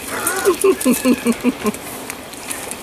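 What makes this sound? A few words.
laughter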